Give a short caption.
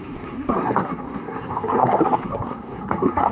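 Kayak paddle strokes: the blade dipping and pulling through lake water.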